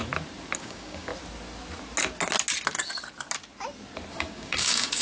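Plastic clicking and rattling of a stand fan's blade and spinner cap being handled and tightened onto the motor shaft. A few light clicks come first, then louder clusters of clicks about two seconds in and again near the end.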